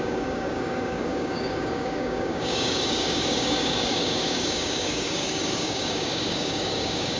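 Mazak Quick Turn 200MS CNC turning center running its main spindle in C-axis mode: a steady machine hum with a constant whine. About two seconds in, a loud steady hiss starts suddenly on top of it.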